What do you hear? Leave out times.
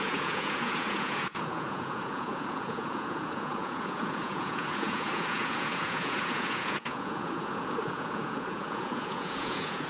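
Small rocky woodland brook running over stones and little cascades: a steady rush of flowing water.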